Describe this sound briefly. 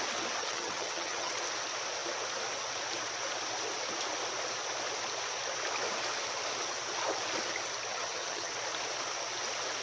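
Shallow, rocky creek running steadily over stones.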